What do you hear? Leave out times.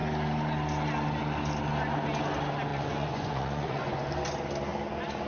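Steady drone of a running engine, holding several fixed low tones.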